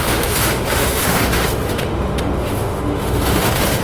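Latex twisting balloons being handled and fitted together: rubbery rubbing and rustling with scattered small clicks, sparser in the middle.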